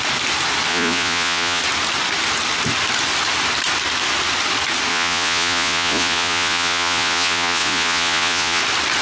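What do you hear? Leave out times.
Steady rain falling, with scattered light ticks of drops.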